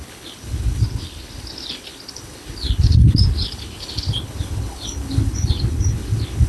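Small birds chirping in quick, repeated short notes over an irregular low rumble that swells about three seconds in.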